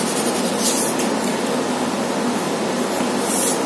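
Pen scratching on graph paper in a couple of brief strokes, lightly shading in a triangle, over a steady room hiss.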